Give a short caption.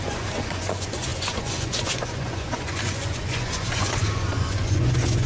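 Light handling noises from paper craft work.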